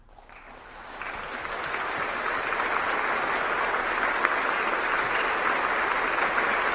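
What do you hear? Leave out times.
Audience applause in a concert hall.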